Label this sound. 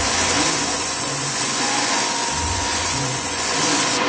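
exhaust fan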